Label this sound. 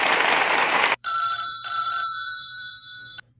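telephone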